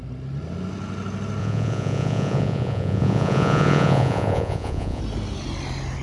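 2015 Ford F-250's 6.7 L Power Stroke V8 turbo-diesel, tuned and emissions-deleted with a newly fitted aFe cold air intake, accelerating away under throttle. The engine note builds, rises and falls in pitch at its loudest about three and a half seconds in as the truck passes, then settles.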